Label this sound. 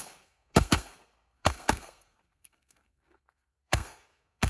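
handgun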